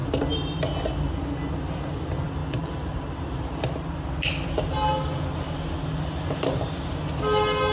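Sharp metal clicks and knocks of an espresso tamper and portafilter being handled while tamping a coffee puck, the loudest about halfway through, over a steady low hum. Two short pitched tones are heard, one a little past halfway and one near the end.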